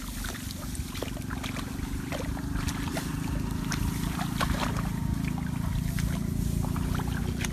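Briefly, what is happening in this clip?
Rice plants rustling and hands sloshing and groping through shallow paddy water and mud, with many small clicks and snaps.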